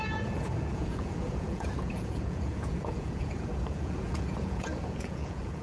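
Tennis ball rally on a hard court: two sharp pops of the ball off the racquet strings about one and a half and four and a half seconds in, with fainter ball bounces between, over a steady low rumble. A brief squeak near the start.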